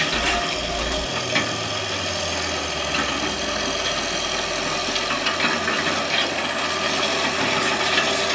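Farm tractor engine running steadily under load while towing a field implement, with a mechanical clatter of machinery over it.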